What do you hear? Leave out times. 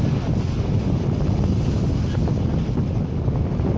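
Steady wind buffeting the microphone over the wash of choppy sea water.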